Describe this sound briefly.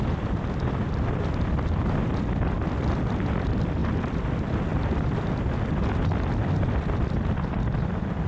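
Steady road and wind noise from a car driving at highway speed: tyres rumbling on the pavement and rushing air, heaviest in the low end, with no change in pace.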